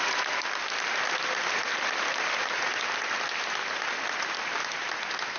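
Large audience applauding, a dense patter of hand claps that eases off slightly towards the end.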